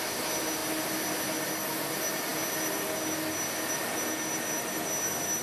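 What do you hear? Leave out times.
Edale FL-3 narrow-web flexo label press running in production: a steady, dense mechanical whir of the press and the air blowers of its hot-air dryers and UV curing units, with a thin high steady tone over it.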